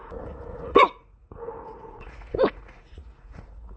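A man hiccuping twice, about a second in and again about a second and a half later, with quieter breathing sounds between. The hiccups began with a coughing fit.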